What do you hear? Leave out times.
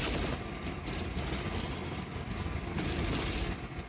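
Steady low rumble of a coach bus's engine and running gear, heard from inside the cabin.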